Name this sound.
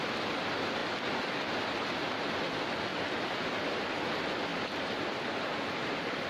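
rain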